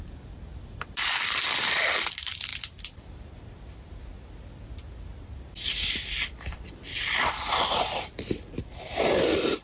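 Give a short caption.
Paper being handled: small printed paper pieces rustle and crackle between the fingers.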